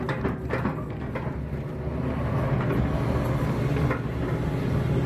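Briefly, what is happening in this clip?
Kato crawler excavator's diesel engine running under working load, heard from inside the cab, while the bucket digs wet clay.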